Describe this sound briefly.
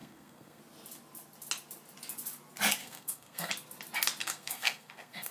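Dog's claws clicking and tapping on a tiled floor.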